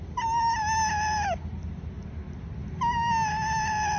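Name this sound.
fox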